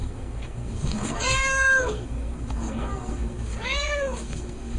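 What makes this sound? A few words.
cat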